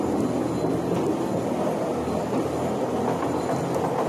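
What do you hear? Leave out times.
A small student-built electric train pulling away and running along a temporary track. A steady low hum runs under a rolling rattle of the wheels, with scattered sharp clicks.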